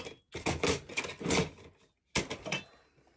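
Steel hand tools and kit being handled and set down, clattering and rattling in four short bursts with short pauses between.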